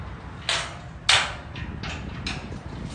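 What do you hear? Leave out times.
Aluminium folding shelf panels being folded up and stowed against the wall of a box truck's cargo area: a string of irregular metal clanks, knocks and rattles.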